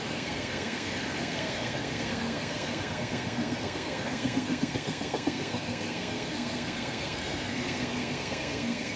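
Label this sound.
passing train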